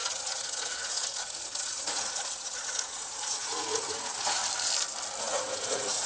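Water from a garden hose spraying and splashing steadily onto a bird cage's base as it is rinsed, an even hiss.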